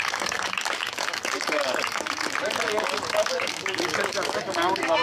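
Audience applauding, many hands clapping in a dense patter, with people's voices underneath.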